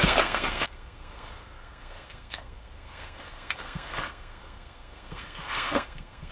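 A loud rustle for about a second and a half that stops abruptly, then a few light clicks and taps as ice-fishing rods and tackle are handled, over a faint steady hiss.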